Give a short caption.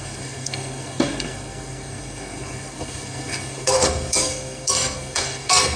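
A slotted metal spatula scrapes and clinks against a metal pan while stirring onion, garlic and herbs frying in oil, over a steady sizzle.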